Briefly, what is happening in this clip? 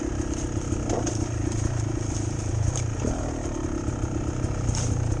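Beta Xtrainer two-stroke dirt bike engine running under changing throttle on the trail, with repeated short rises in revs.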